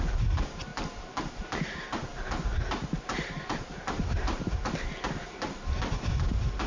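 Running footfalls on a treadmill belt, faint, in a quick, even rhythm of soft thuds.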